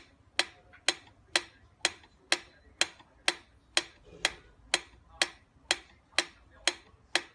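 Mechanical pyramid metronome ticking at a steady beat, about two sharp clicks a second.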